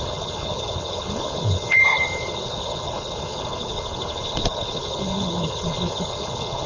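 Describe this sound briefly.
Lakeside dusk ambience: a steady high insect trill.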